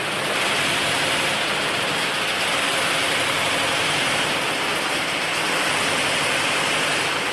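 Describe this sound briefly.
Multi-head computerized embroidery machine running, its row of needle heads stitching at speed in a loud, steady mechanical rattle.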